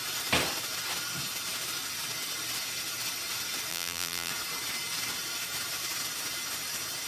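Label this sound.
water tap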